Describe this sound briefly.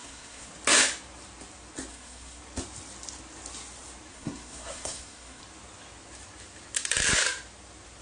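Packing tape pulled off a handheld tape dispenser and pressed onto a cardboard box, in several noisy strips.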